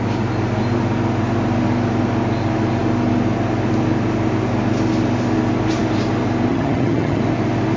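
A machine running with a steady hum of several held low tones.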